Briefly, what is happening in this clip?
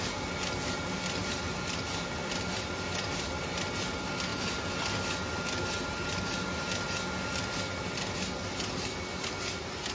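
Automatic pre-coating film laminating machine running, printed sheets feeding across its conveying table: a steady mechanical hum with fast, even ticking on top.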